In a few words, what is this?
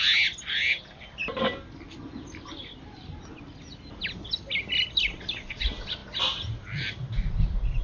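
bird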